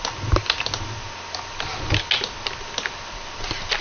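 Irregular clicks and taps of a computer keyboard and mouse, the loudest about two seconds in.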